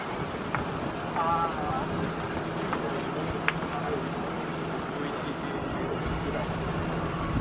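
Distant twin-engine jet airliner on its takeoff roll at takeoff power, heard as a steady low rumble with a low hum running through it.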